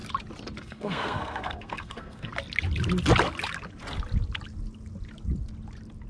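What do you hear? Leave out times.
Water splashing and sloshing around a kayak.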